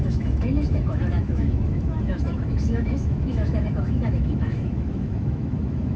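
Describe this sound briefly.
Steady low rumble of an Airbus A330's cabin noise during descent, engine and airflow noise heard from a passenger seat.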